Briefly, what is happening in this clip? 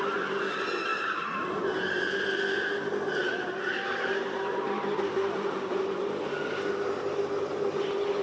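Car engines running at speed with tyres squealing: a steady held drone with higher, wavering squeal tones above it.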